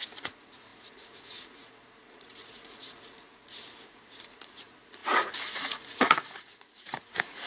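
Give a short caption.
White cardstock being handled and smoothed by hand: paper sliding and rustling, with many sharp taps and clicks as sheets and tools are set down.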